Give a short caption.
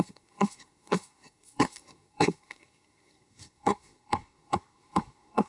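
Small axe hewing a wooden stake braced on a stump.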